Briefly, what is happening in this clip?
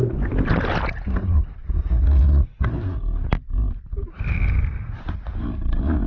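Muffled underwater noise on a diving camera rising through the water: water rushing over the housing.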